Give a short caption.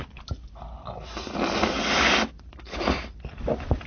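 Close-miked eating sounds of soupy spicy instant noodles: slurping, chewing and mouth noises, with a spoon scraping and clicking against the stainless steel pan.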